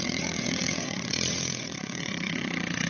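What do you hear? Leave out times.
Mitsubishi L300 pickup and small motorcycles labouring up a rough dirt-and-gravel slope.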